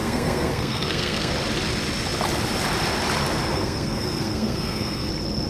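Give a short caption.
Water washing.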